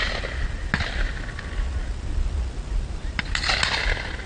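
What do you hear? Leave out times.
Shotguns firing at driven game some way off: about eight sharp single reports, two of them in a quick pair, each trailing off in a short echo.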